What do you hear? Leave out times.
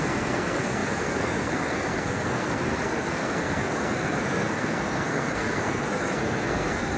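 Waterfall water rushing and churning over a wide granite ledge in a steady, loud roar.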